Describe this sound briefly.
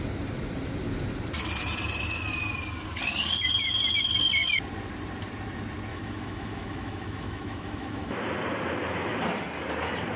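Low rumble of heavy vehicle engines and rail cars.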